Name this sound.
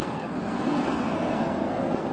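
roller coaster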